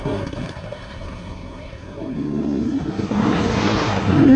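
A dirt bike engine, low at first, then revving up twice, the second rev rising in pitch and loudest near the end.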